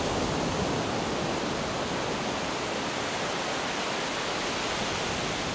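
Soft, steady wash of gentle ocean waves from a background ambience track, swelling slightly about half a second in.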